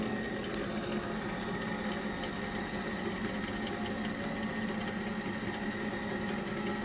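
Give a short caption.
Van de Graaff generator running steadily, its motor and belt making an even mechanical hum while it charges the dome.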